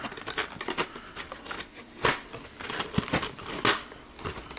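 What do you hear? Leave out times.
Cardboard trading-card booster box being opened by hand: papery crinkling and rustling, with three sharp snaps.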